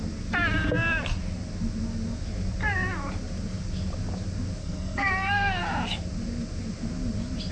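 Ginger stray cat meowing four times, a call every two seconds or so. There is a sharp tap during the first meow.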